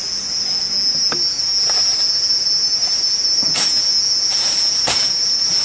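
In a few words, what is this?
machete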